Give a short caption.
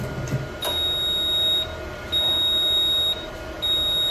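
Siemens Sysmex CS-2500 coagulation analyzer running: a steady hum from its motors and fans, with a few clicks and whirs from its moving sampling arm.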